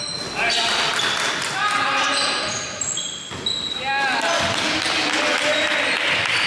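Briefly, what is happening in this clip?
Basketball game sounds in a large echoing gym: sneakers squeaking in short high chirps on the hardwood floor, a basketball bouncing, and players' voices calling out.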